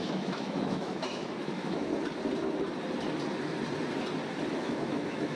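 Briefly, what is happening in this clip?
Sawmill circular headsaw and log carriage running, the big blade cutting through a log with a steady noise and constant rattling clatter.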